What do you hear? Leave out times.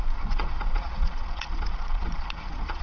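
Steady low rumble aboard a small fishing boat at sea, with a giant bluefin tuna splashing at the surface beside the hull. Scattered sharp clicks and knocks come through it, about eight or nine in all.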